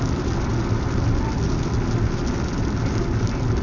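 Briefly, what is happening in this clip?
Steady car cabin noise while driving on a wet expressway in rain: tyre and road noise from the wet surface with the engine and rain on the car, heard from inside the car.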